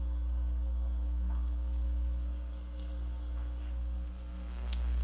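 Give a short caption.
Steady electrical mains hum in the recording, a low buzz with a stack of even overtones, with a few faint ticks.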